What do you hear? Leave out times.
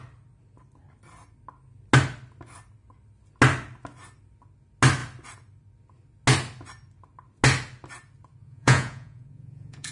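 The flat of a steel cleaver is slapped down on garlic cloves on a plastic cutting board to crush them.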